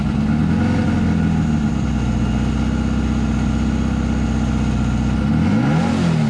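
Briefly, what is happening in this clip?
Turbocharged VW drag Bug engine idling, heard from inside the car.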